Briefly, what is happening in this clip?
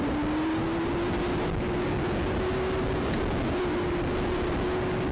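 Motorcycle engine running at speed under changing throttle.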